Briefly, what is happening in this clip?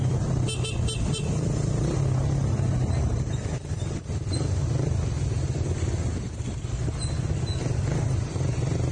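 Motorcycle engine running steadily at low town speed, heard from the rider's own bike while riding.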